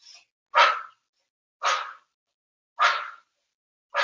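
A woman's short, forceful exhalations through the mouth, a sharp "ch" breathed three times about a second apart. It is the percussive breath that paces the single leg stretch in Pilates.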